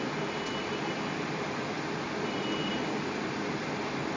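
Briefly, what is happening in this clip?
Steady background hiss of room noise, even throughout.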